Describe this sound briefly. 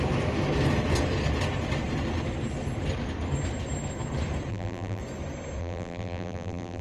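City sanitation plow truck passing on a snow-covered street.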